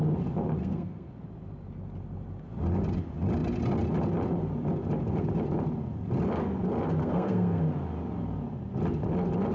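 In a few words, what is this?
car exhaust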